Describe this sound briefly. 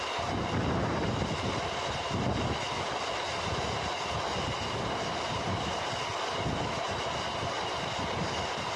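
Freight train of open box wagons behind an electric locomotive passing close by: a loud, dense rush of wheels clattering over the rail joints.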